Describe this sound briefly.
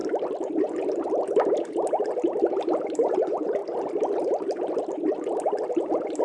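Aquarium water bubbling: a steady, even stream of many small bubble pops.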